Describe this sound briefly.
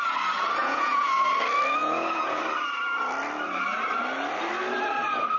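Car doing donuts: a steady, high tire squeal that wavers in pitch, with the engine revving up and falling back again and again underneath.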